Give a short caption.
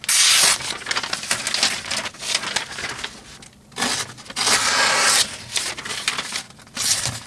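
Sheets of paper being sliced against a freshly sharpened kitchen knife held in a sharpening-system clamp.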